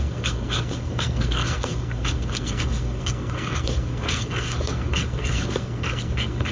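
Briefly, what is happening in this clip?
Sharpie highlighter's chisel tip writing on paper: faint, short, irregular strokes, over a faint low hum.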